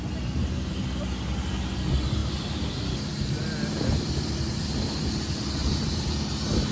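Longtail boat engine running steadily at speed, with the rush of water from the wake and wind noise on the microphone.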